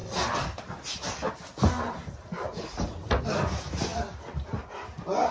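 Several Rottweilers play-wrestling with a man on a carpeted floor: scuffling and dog noises mixed with the man's grunts, with a few thumps, the loudest about one and a half seconds in.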